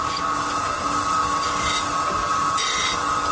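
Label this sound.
surface grinder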